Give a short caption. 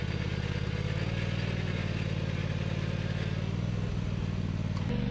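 Craftsman DGT6000 garden tractor's Kohler engine running steadily under load as the tractor creeps up a wet grassy slope on super lug agricultural tires.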